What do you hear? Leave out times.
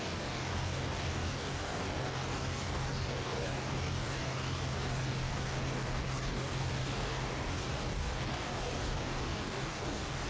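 Steady, even hiss that does not change, with a faint low hum under it and a couple of small clicks.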